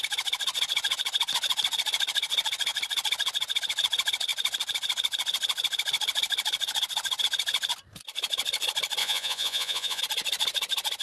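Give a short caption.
Hand hacksaw cutting through a block of cast iron clamped in a bench vice.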